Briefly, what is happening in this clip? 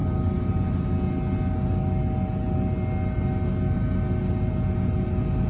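Steady drone of a helicopter in flight, heard from inside the cabin, with a constant high turbine whine of several steady tones over it.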